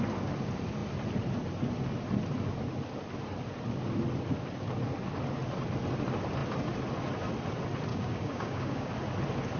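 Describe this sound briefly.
Thunderstorm: steady rain with rolling thunder.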